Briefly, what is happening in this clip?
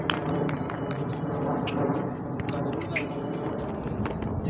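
Frontón ball being struck and smacking off the concrete front wall.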